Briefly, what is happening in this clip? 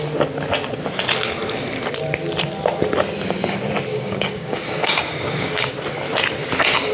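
Close-miked chewing and biting of crunchy food.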